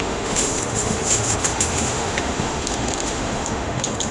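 Walking noise picked up by a body-worn camera: scattered light clicks and rattles with rustling, over a steady outdoor hiss.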